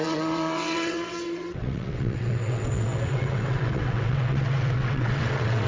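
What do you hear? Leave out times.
Race car engine running hard through a hairpin.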